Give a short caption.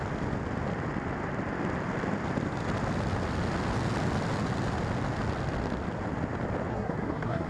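Air rushing over the onboard camera of a Firstar 2000 V2 FPV glider in flight.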